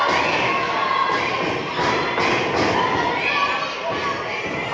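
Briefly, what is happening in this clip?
Several heavy thuds of wrestlers' bodies hitting the wrestling ring mat.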